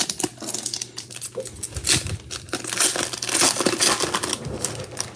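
Foil wrapper of a football trading card pack being torn open and crinkled by hand: a dense run of crackles, with the sharpest tears in the middle.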